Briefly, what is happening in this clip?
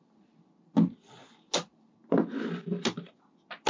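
Small magnetic balls clicking as blocks of them snap into place, in quick runs of sharp clicks with short gaps between.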